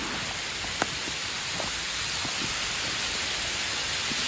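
Heavy rain falling steadily: a dense, even hiss, with scattered sharp taps of drops and a louder tap about a second in.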